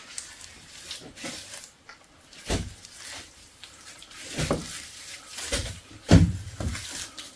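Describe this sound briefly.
A trowel and hands working wet mud plaster onto a clay stove: irregular soft scrapes and wet pats.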